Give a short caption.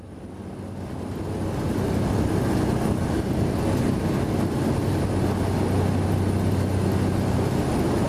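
Small propeller plane's engine running with a steady, droning hum.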